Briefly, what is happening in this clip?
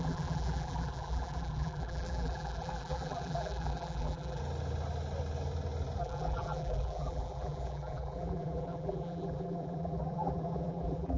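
Small engine of a portable concrete mixer running steadily, under the chatter of many voices from a crowd.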